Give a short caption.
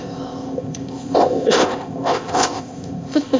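A handcuffed person shifting about on the hard plastic rear seat of a police car: rustling, scrapes and knocks.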